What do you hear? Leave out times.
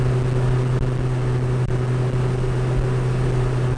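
Motorboat engine running steadily over water and wind noise.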